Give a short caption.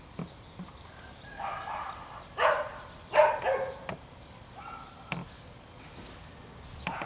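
A dog barking in short bursts off and on.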